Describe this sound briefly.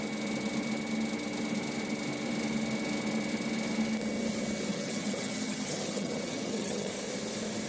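Powder-coating gun spraying, with a steady hiss of air and motor hum from the coating equipment.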